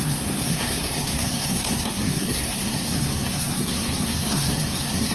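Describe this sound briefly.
Battered prawns deep-frying in hot oil in a pan: a steady sizzle. A few sharp clicks come from metal tongs turning them.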